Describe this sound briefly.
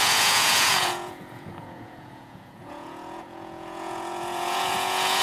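Chevrolet Camaro ZL1 1LE's supercharged 6.2-litre V8 at track speed, pulling hard with a rising pitch in two long full-throttle runs. Between them the engine drops to a much quieter lift-off and coast through the corners.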